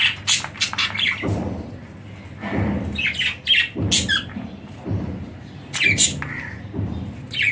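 Budgerigars giving short, sharp chirps and squawks in quick clusters, several times.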